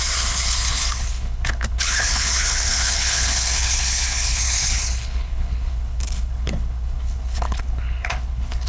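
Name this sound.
electric screwdriver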